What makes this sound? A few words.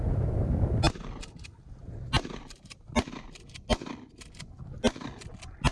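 shotgun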